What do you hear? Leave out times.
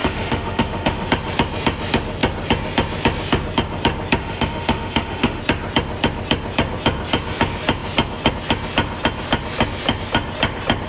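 Power hammer forging a red-hot steel cleaver blank.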